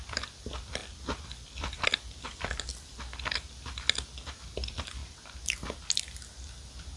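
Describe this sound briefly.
Close-miked chewing and crunching of a chocolate cup dessert with a sandwich-cookie base.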